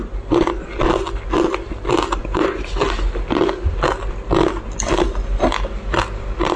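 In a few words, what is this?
ice crunching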